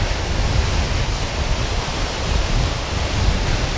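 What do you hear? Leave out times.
Wind buffeting the microphone with a low, fluttering rumble over the steady wash of surf.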